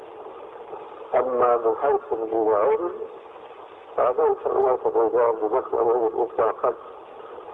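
A man speaking in Arabic in short phrases with pauses between them. The recording is narrow and muffled, like an old tape or radio recording.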